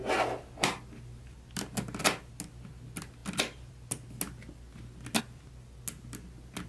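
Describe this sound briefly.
Small neodymium magnet balls clicking and snapping together as blocks of them are pressed into place: irregular sharp clicks, some in quick clusters, over a low steady hum.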